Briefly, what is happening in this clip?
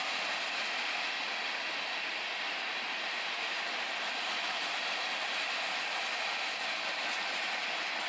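BNSF manifest freight train rolling past close by, its covered hopper cars' steel wheels clattering steadily over the rail joints.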